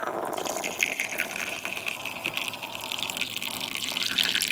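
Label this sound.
pouring liquid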